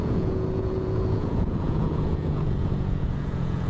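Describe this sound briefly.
Motorcycle engine running while riding, with wind rushing over the microphone.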